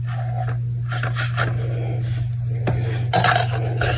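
Dry paintbrush dragged across paper in a series of short, scratchy strokes: dry-brush painting, the nearly dry bristles catching on the paper's texture. A little after three seconds a loud crackle of the paper sheet being picked up.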